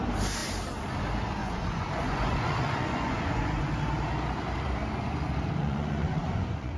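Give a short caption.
Mack LR McNeilus Contender garbage truck running at the curb.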